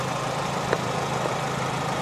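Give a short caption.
Steady engine hum of a car idling, with a few faint low bumps now and then.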